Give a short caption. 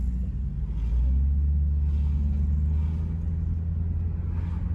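Car engine and road rumble heard inside the cabin while driving, a steady low drone whose pitch shifts a few times as the car changes speed.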